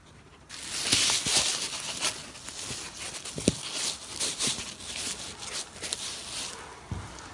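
Phone being handled close to clothing: rustling and rubbing against the microphone, with a few sharp knocks, starting about half a second in.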